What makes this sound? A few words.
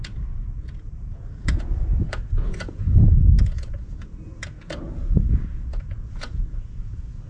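throttle cable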